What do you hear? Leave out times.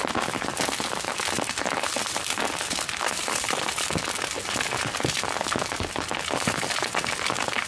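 Rain falling steadily, with many close drops pattering on surfaces.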